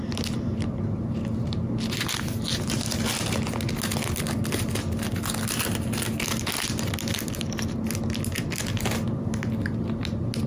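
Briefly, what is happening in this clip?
Clear plastic jewelry bags crinkling and rustling as they are handled, in irregular crackles with a few short pauses.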